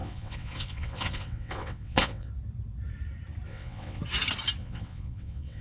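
Metal hand tools and bolts clinking and clicking during suspension reassembly: two short bursts of small metallic clicks, with one sharp clink about one and a half seconds in, the loudest sound.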